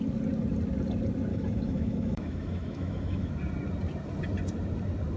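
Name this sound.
trolling motor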